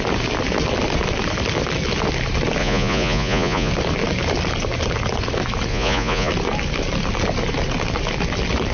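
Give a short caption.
Steady rain: a dense, even patter of many small drops.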